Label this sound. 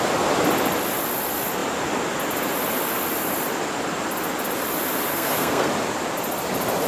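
sea surf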